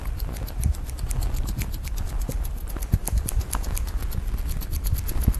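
Small scissors snipping rapidly in the air close to the microphone: a fast, even run of crisp clicks that stops near the end, over a low rumble.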